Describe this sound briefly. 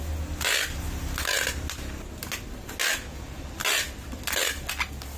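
Packing tape pulled off a hand-held tape dispenser in short ripping strips, about seven pulls, taping bubble wrap around a bottle. A low steady hum sits underneath.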